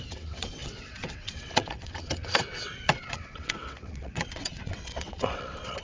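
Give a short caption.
Irregular clicks, taps and rattles of hands working plastic wiring connectors and small parts at a car's steering column.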